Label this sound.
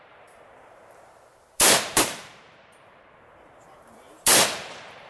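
rifle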